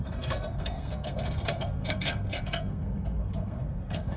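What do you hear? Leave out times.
Irregular small clicks and ticks of metal parts being handled as screws are started finger-tight to fix a stainless steel column bracket to the bench scale frame, over a low steady background rumble.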